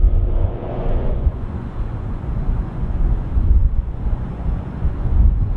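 Low rumble of a distant diesel freight train approaching on the line, under gusty wind buffeting the microphone. A faint steady engine tone fades out in the first second or so.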